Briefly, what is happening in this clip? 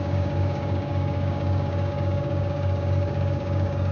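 River cruise boat's engine running steadily: a deep, even drone with a steady higher-pitched hum over it.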